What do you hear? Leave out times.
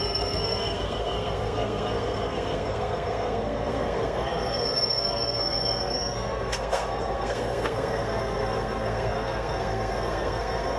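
A freight train of tank cars rolling past slowly behind EMD road-switcher diesels, with a steady rumble of wheels on rail.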